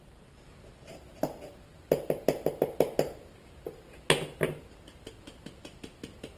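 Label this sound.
measuring cup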